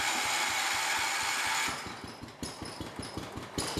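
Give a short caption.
The engine of a 1978 John Deere 312 garden tractor, just started, running fast and loud.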